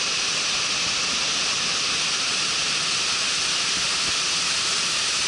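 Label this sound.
waterfall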